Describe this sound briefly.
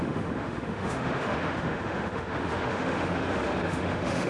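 City street ambience: a steady wash of passing traffic, with wind rumbling on the microphone of a handheld camera.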